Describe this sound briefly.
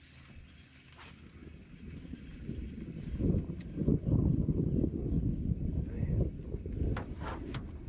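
Rolling thunder.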